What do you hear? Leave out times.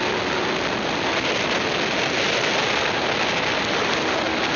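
Heavy wind rush over a helmet-mounted camera at highway speed.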